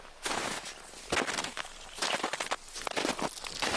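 Footsteps crunching in snow, roughly one step a second.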